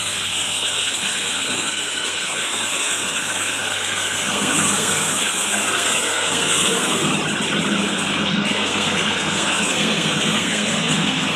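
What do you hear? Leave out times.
Petit Accutrac 360-i touchless in-bay car wash spraying water onto a car, a steady hiss over a steady low hum.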